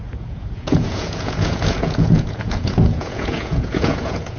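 Plastic bags or packaging crinkling and rustling as they are handled, starting about half a second in, with a number of sharper crackles.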